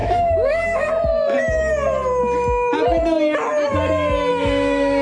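Beagle howling in long drawn-out notes that slowly fall in pitch, one howl running into the next.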